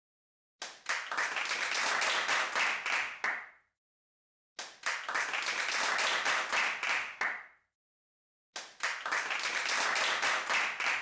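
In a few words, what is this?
applause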